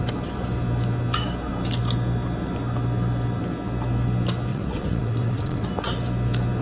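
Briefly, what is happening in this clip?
Metal fork clinking against a bowl.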